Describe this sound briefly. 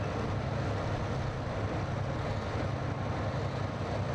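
BMP-2 infantry fighting vehicle's diesel engine running loud and steady, close by.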